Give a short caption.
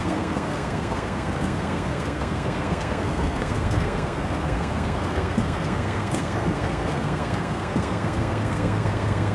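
Steady rain falling on a surface, an even hiss with scattered drop sounds.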